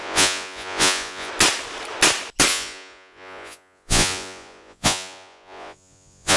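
Black powder cap-and-ball revolvers firing: a string of sharp gunshots, each ringing out briefly, about one every half second at first, then three more spaced shots. The shots come from separate clips cut together, with brief dead-silent breaks between them.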